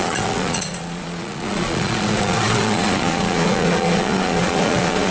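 Steady hum of running chiller-room machinery, with a few metal tool clinks in the first second as a screwdriver is pulled out of a bucket of wrenches.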